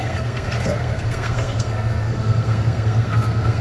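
A person gulping a drink from a large jug, with soft repeated swallows over a steady low hum.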